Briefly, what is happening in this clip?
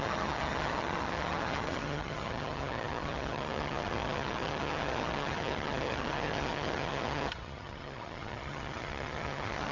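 Kato mobile crane's engine running loud and steady under load as it hoists a railcar.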